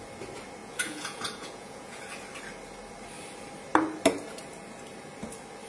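A kitchen utensil clinking and tapping against the stainless steel jug of a Cecotec Mambo kitchen robot as seasoning is added: a few light clicks about half a second in, then two sharper knocks in quick succession about three and a half seconds in.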